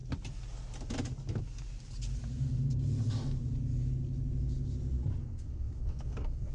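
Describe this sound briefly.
Pickup truck engine and road noise heard from inside the cab while driving.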